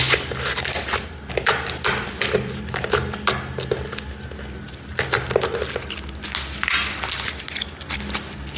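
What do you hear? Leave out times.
Thick slime-and-putty mix being stretched, squeezed and folded by hand, giving irregular sticky pops, clicks and crackles.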